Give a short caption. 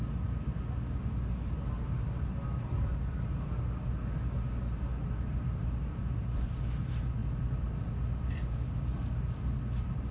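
Steady low hum inside a 700 Series Rail Star Shinkansen car standing at a station, with a faint steady tone and a few light clicks.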